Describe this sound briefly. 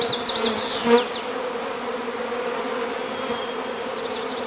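Many honeybees buzzing in a steady hum around a freshly stocked hive.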